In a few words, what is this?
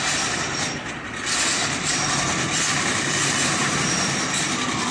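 freight train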